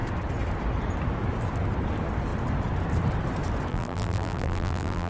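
Outdoor city-park ambience: a steady low rumble of distant downtown traffic, with a few faint light clicks and taps.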